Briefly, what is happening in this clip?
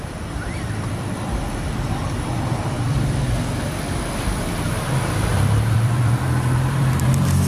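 Road traffic.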